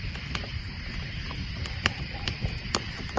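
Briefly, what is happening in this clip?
Campfire crackling.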